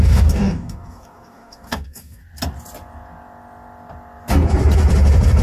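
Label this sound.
engine starter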